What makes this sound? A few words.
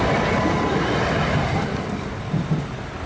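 train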